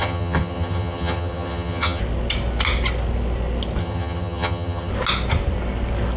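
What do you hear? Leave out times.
Scissors snipping through a soft foam squishy toy.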